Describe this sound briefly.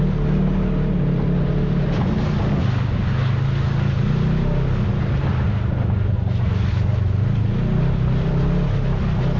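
Side-by-side UTV engine running under way, its pitch rising and falling several times as the throttle changes, over a steady haze of road and wind noise.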